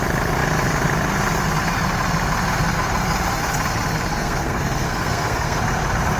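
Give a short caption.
Ford farm tractor's diesel engine running steadily under heavy load as it pulls an overloaded sugarcane trolley, its front wheels lifting off the ground.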